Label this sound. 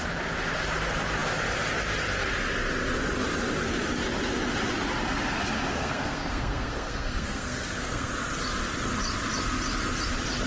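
vehicle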